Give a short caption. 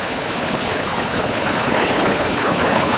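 Ocean surf from a typhoon swell: waves breaking and washing in as a continuous rushing noise that swells and eases.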